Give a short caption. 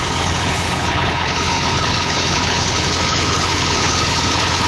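New Holland Ghazi tractor's diesel engine running steadily, driving a thresher that is being fed with crop stalks, with a thin steady whine over the engine.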